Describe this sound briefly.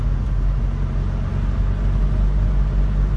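Car cabin sound while driving on a rain-soaked road.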